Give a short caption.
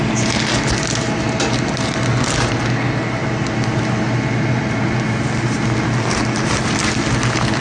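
Plastic bags being handled over a steady electric hum.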